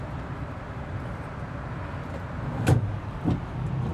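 Sprinter van front seat's swivel mechanism being worked by hand: one sharp click about three seconds in and a lighter tap just after, over low steady background noise.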